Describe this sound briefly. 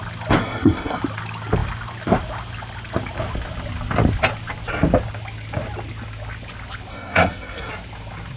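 Irregular light knocks and clicks, unevenly spaced, over a steady low hum.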